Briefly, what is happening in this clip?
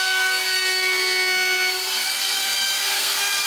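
DeWalt router running at speed, its bit cutting into a high-density polyethylene board as it is fed along. A steady high whine whose pitch wavers slightly as the load on the bit changes.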